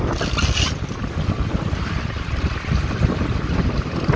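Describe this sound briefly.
Wind buffeting the microphone over the steady rumble of a fishing boat under way, with water washing along the hull.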